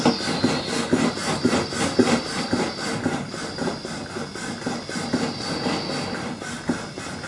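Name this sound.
gas torch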